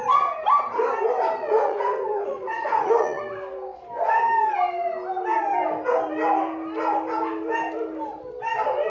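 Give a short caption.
Many shelter dogs howling, barking and yelping together in overlapping voices.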